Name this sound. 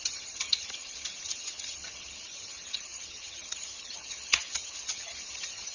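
frying food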